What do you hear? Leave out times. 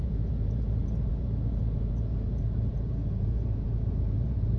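Steady low engine rumble and tyre noise of a large vehicle cruising at an even speed, heard from inside its cab.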